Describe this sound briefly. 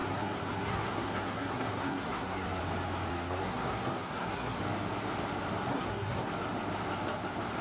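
A Nordberg mobile rock crusher running and crushing brick rubble, a loud, steady noise, with the diesel engine of a Kobelco SK210 excavator working alongside it, its low hum rising and falling.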